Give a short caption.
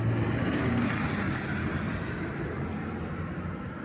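Street traffic: a vehicle passes by.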